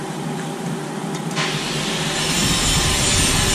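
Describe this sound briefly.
A few faint clicks.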